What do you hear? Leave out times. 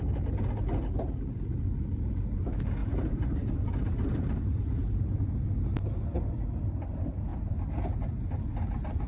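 Steady low rumble of a moving road vehicle's engine and tyres, heard from inside the vehicle, with occasional knocks and rattles.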